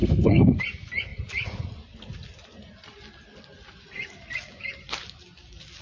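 A duckling peeping: a quick string of short rising peeps, about three a second, for the first second and a half, then three more about four seconds in. A loud low rumble runs under the first second, and two sharp clicks come near the end.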